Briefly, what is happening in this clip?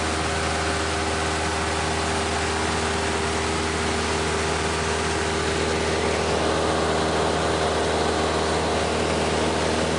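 Cabin drone of a Cessna 172 Skyhawk II's four-cylinder piston engine and propeller in steady cruise-power flight, with wind noise on the airframe.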